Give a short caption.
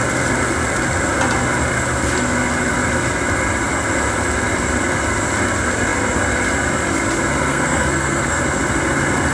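Steady mechanical hum, like a small engine running.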